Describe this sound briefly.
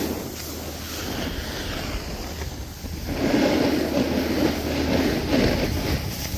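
Snowboard sliding down a groomed piste, its edge scraping the packed snow in swells that rise and fall with each turn, with wind rushing over the microphone.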